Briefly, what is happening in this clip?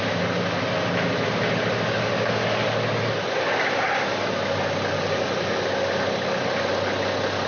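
Toyota Land Cruiser 80 Series diesel engine running at low revs as the four-wheel drive creeps forward slowly, a steady even note.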